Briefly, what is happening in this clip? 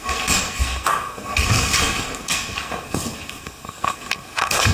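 Scuffling and rustling of a cat and a dog wrestling on a mat, irregular and close.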